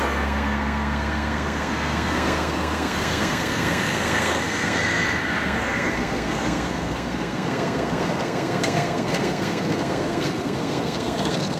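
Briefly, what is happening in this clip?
Vintage tram running along street track, approaching and passing close, over steady city traffic noise.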